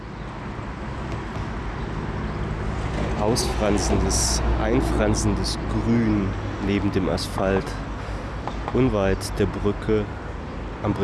berlin, britzer damm: brücke - DOPAL: bridge across teltow canal
spoken words by hensch
Descriptions Of Places And Landscapes: april 29, 2010